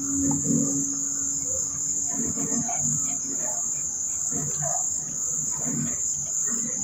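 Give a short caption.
A steady, high-pitched chorus of crickets, with faint scattered rustles and knocks beneath it.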